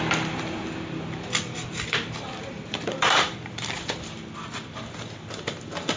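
Corrugated cardboard being handled for packing: a cut cardboard strip slid into a box, with scattered taps and clicks and one louder scrape about three seconds in.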